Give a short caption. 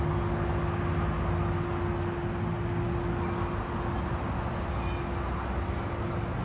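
Sounder bilevel commuter train rolling along the platform.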